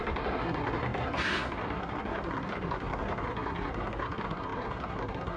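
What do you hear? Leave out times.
1996 Kenworth T300 box truck's diesel engine idling, a steady rumble that gradually gets quieter.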